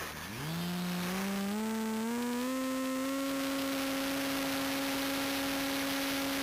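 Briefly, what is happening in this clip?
Onboard sound of a radio-controlled model aircraft's motor.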